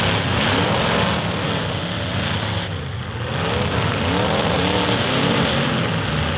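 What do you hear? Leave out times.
Several demolition derby stock cars' engines running hard at once, revving up and dropping back over and over as the cars accelerate, back up and push against each other in the mud.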